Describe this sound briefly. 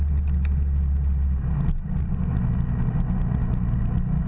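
Sport motorcycle engine heard from a bike-mounted camera, running steadily at low revs with the rider off the pace.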